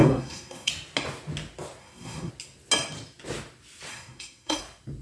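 Metal spoon scraping and clinking against a glass bowl while stirring a mayonnaise-dressed diced vegetable salad (macédoine), in short irregular strokes.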